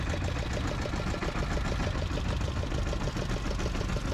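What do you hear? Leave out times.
Engine on a fishing boat running steadily at idle with a fast, even chugging.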